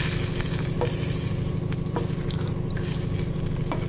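Wooden spatula stirring a watery bottle gourd and potato stew in a pressure cooker, with a faint sizzle and a few light knocks of the spatula against the pot, over a steady low hum.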